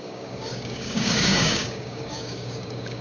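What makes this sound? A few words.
sewing machine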